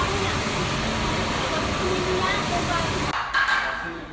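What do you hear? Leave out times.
Loud, steady hiss and rumble of sugar cane processing machinery in a rum factory.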